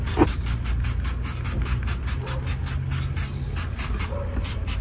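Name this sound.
spray bottle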